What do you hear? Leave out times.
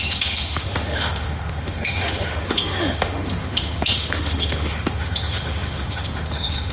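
Tennis balls struck by racquets and bouncing on a hard court.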